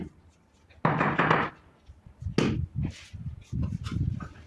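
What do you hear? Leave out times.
White rubber mallet tapping a white marble stair tread to bed it level in its mortar: dull knocks, spaced irregularly with quiet gaps between.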